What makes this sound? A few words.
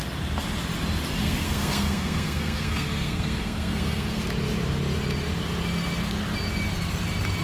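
vehicle horn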